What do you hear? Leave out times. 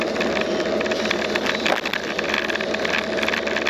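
Motorcycle engine running steadily while riding in traffic.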